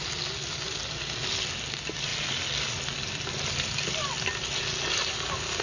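Frog pieces, pickled bamboo shoots and fresh betel leaves sizzling steadily in hot oil in an aluminium pot, with a few light clicks of wooden chopsticks stirring them.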